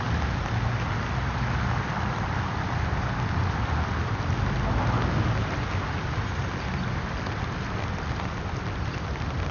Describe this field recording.
High Street, In the car park two cars sit, with their engines running, I carry on into the park, Stand under my umbrella, a light sleet falling, Blackbirds chase, on the far side of the grass